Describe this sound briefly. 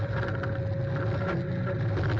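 A 20-inch Whirl-A-Way pressure-washer surface cleaner running over wet block paving: a loud, steady drone with a constant whine in it.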